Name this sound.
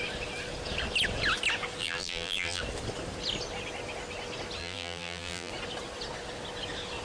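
bee-eater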